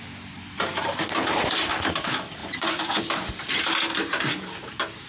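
Manual knapsack sprayer in use: clattering and squeaking from the hand pump in three bursts, starting about half a second in.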